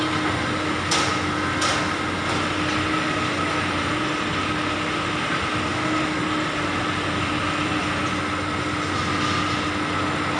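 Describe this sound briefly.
Diesel engines of heavy construction machinery, an excavator and a crawler piling rig, running steadily: a constant drone with a steady hum.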